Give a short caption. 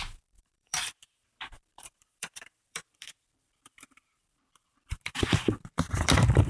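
Kitchen handling noise: scattered light clicks and knocks.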